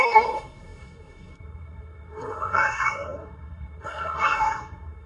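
Young female tabby cat in heat giving estrus calls: three drawn-out yowling meows, the first and loudest near the start, then two more a couple of seconds later that rise and fall in pitch.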